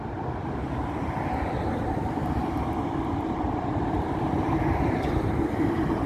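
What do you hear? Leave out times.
Trams running by, heard in three short clips joined by abrupt cuts.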